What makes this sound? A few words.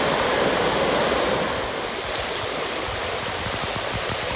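creek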